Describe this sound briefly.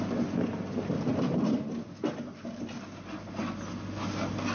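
Hidromek backhoe loader's diesel engine running steadily under hydraulic load as the backhoe arm works, with scattered knocks and scrapes from the bucket in the dirt and gravel.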